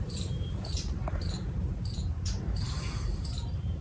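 Insects chirping outdoors: short, high chirps repeating unevenly, one or two a second, over a steady low rumble.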